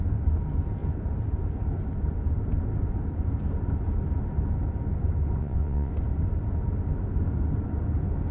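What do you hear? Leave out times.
Steady road and tyre noise with wind rush inside the cabin of a Jaguar I-PACE electric car cruising at speed, a low rumble with no engine note. A faint steady high hum sits above it.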